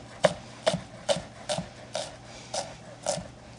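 Chef's knife slicing a rolled stack of basil leaves into chiffonade on a cutting board: a steady run of short knife taps on the board, about two to three a second.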